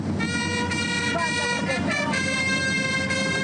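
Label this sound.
trumpet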